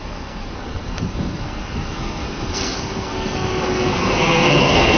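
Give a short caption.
Single-deck Transilien electric multiple unit running past along the platform.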